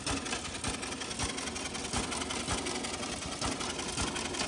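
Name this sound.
hit-and-miss engine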